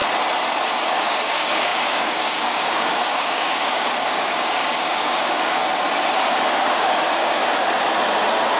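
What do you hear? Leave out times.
Twin turboprop engines of a small commuter airplane running loud and steady.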